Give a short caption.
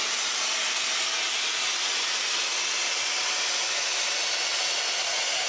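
Metal lathe running steadily, turning a sheet-metal Lily vortex impeller held in its chuck: an even, unbroken whirring noise over a constant low hum.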